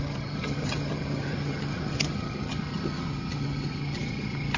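Portable generator running steadily at a constant speed, with a few light clicks and snaps over it.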